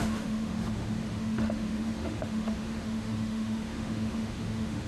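Pipe organ blower running, a steady hum with a held low tone and a rush of air. A few faint light clicks sound partway through.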